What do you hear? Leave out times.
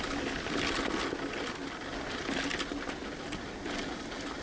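Mountain bike riding over a dirt trail: tyre and drivetrain rattle over rough ground under a steady mechanical hum.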